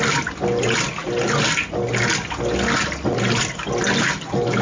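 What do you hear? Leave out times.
Consul CWL16AB top-load washing machine agitating its load in water, probably in the rinse just before draining.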